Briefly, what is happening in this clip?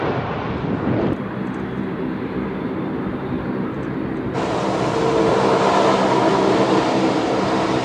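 C-130 Hercules four-engine turboprops running loud, a steady propeller drone with several tones.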